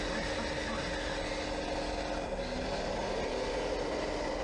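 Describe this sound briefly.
Radio-controlled 1/14-scale hydraulic bulldozer and loader running.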